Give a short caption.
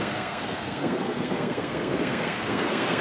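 A Sikorsky S-64 Skycrane twin-turbine helicopter hovers low over the sea while it draws water up its snorkel. There is a steady rush of rotor downwash whipping the surface into spray, mixed with the helicopter's rotor and engine noise and wind buffeting the microphone.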